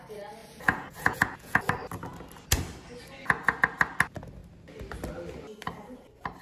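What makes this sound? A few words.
knife chopping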